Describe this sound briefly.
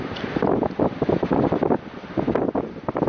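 Wind buffeting the microphone in irregular gusts.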